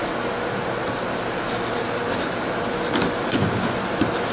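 Nylon loops on a plastic potholder loom rustling softly as a plastic shuttle is worked over and under them, with a few light clicks near the end over faint room tone.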